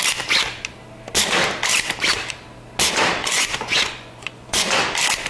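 Talon Claw 4 (T4) foam dart blaster being worked by hand and fired, four bursts of sharp clacks, each a quick cluster of mechanical clicks that fades fast.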